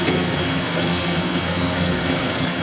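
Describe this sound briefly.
A hand file scraped along the tops of a sawmill band-saw blade's teeth to clean off sap.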